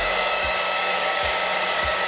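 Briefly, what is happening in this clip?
Handheld blow dryer running steadily, its nozzle blowing into a cut plastic bottle: an even rush of air with a steady whine over it.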